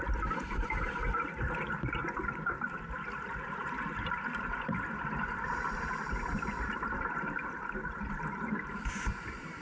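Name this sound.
scuba bubbles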